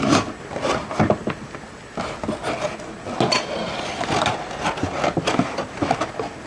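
Hands opening and handling a folding cardboard box: soft scraping and rustling of cardboard with scattered light taps, and a sharp double click about halfway through.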